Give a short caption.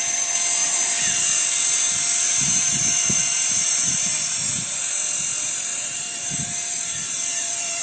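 Blade SR electric radio-controlled helicopter spooling up.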